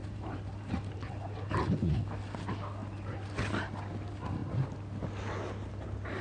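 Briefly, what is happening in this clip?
A Tornjak and a Bucovina shepherd dog play-fighting at close range.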